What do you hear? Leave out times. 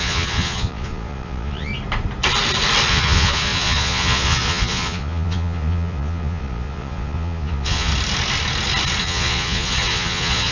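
Steady low engine rumble.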